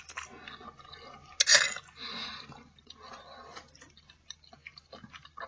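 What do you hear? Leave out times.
Close-up chewing of a mouthful of black bean noodles (jajangmyeon): irregular small clicks and mouth sounds, a few louder than the rest, over a faint low hum.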